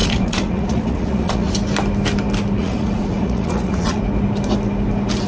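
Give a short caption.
A deck of tarot cards being shuffled and handled by hand: soft, irregular card flicks and taps, over a steady low hum.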